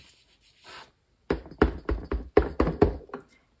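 A clear acrylic stamp block with a cling stamp knocking down on the work surface about eight times in quick succession over two seconds, starting about one and a half seconds in.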